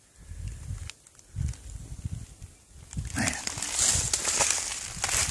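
Footsteps in dry leaf litter: a few soft low thumps in the first half, then a louder run of leaf crunching and rustling from about three seconds in.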